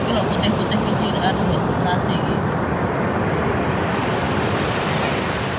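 Sea surf on a sandy beach: a steady rush of breaking waves that swells louder over the last couple of seconds.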